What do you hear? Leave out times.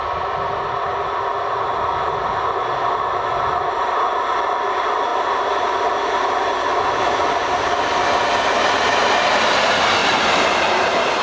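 Diesel locomotive approaching and passing.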